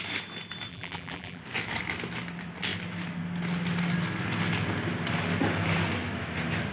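Plastic wrapping crinkling and rustling as it is pulled off a new telescopic fishing rod, with a sharp click about five and a half seconds in.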